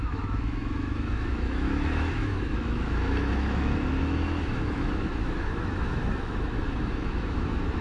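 Honda XRE300's single-cylinder engine running steadily at low speed while the motorcycle filters slowly between lines of traffic.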